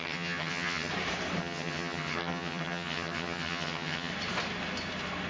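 Diesel engine of a long-reach demolition excavator running steadily, with scattered sharp cracks and knocks as its hydraulic crusher breaks away the concrete of an apartment block.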